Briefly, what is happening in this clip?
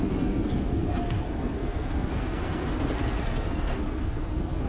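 Wind rushing over a bike-mounted action camera's microphone, with bicycle tyre noise on asphalt. It is steady.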